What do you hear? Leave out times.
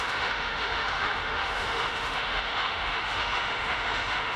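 HG/S class 2-8-0 superheated broad-gauge steam locomotive working hard, its exhaust beats running as a steady rhythm.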